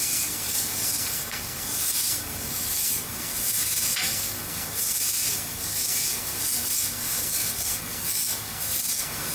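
Fingers working through wet, conditioned curly hair: soft, irregular rubbing swishes, with one sharp click a little before halfway.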